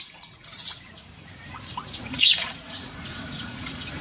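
Baby monkey squeaking in a rapid run of short, high calls, about three or four a second, while being bathed, with three louder sharp bursts of splashing water.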